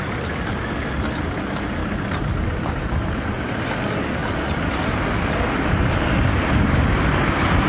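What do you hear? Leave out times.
City street traffic.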